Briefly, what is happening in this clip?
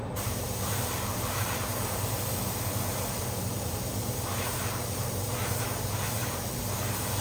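Compressed-air paint spray gun hissing in long bursts.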